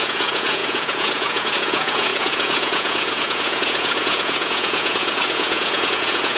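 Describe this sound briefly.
Douglas A-26B Invader's Pratt & Whitney R-2800 radial engine running steadily on its first run in years.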